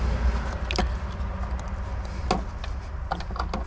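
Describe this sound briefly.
Small ratchet and socket working the 10 mm bolts that hold the Honda S2000 shifter assembly, giving scattered sharp metallic clicks over a low steady rumble.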